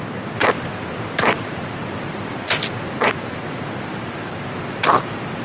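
Five sharp, short clicks at irregular intervals over a faint steady hiss.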